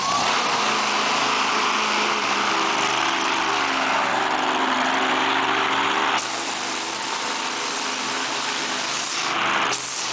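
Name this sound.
monster truck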